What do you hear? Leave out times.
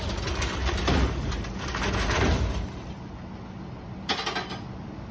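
Heil rear-loader garbage truck dumping a steel commercial dumpster: several metal clanks and bangs as the bin is handled.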